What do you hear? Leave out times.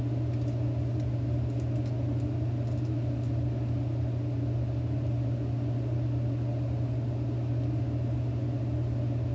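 A steady low hum that does not change, like a fan or motor running, with a few faint ticks.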